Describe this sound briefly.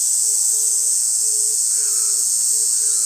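Cicadas singing in a continuous high-pitched drone, with a few brief bird calls.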